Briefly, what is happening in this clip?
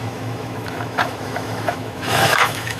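Handling noise from a Mossberg 500 pump shotgun on a padded gun case: faint ticks as a sling attachment is worked at the buttstock.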